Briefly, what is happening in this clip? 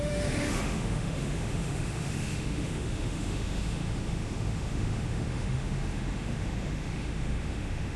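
Steady road-traffic rumble from a queue of cars on a busy city avenue at rush hour.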